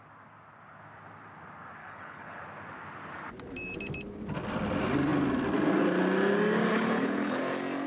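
Mercury outboard motor running, its pitch climbing steadily as it revs up and the boat gathers speed, over a loud hiss of wind and spray. It comes in about three and a half seconds in and grows loudest near the end.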